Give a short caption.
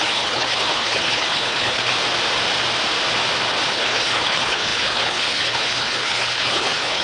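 High-pressure live steam rushing out of a ruptured underground street steam main, a loud steady hiss with a faint low hum beneath it.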